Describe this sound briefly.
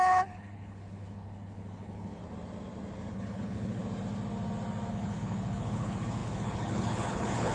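Diesel freight locomotive approaching, its engine hum getting steadily louder.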